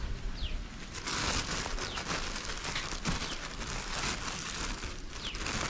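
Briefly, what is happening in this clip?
Thin blue plastic bag crinkling and rustling as hands fold it around a ball of wet soil on a mango branch, wrapping an air layer.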